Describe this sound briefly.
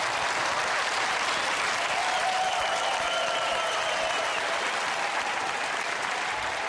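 A studio audience applauding steadily, with scattered shouts and cheers over the clapping.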